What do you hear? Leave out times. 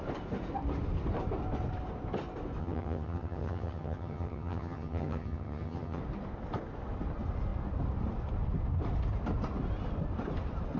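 Passenger train carriage running along the track, its wheels clicking and clattering irregularly over the rail joints under a steady rumble.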